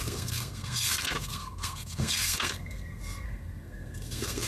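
Pages of a paper book being turned: two short, papery rustles about a second and a half apart.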